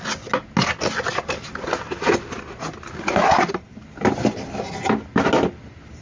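Cardboard packaging being handled and opened and a plastic bowl slid out of it: a run of scrapes, rustles and sharp knocks that stops about five and a half seconds in.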